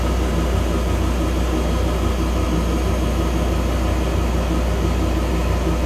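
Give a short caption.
Steady mechanical hum from a motorhome's leveling jack system as a jack retracts, lifting its rubber pad off the pavement.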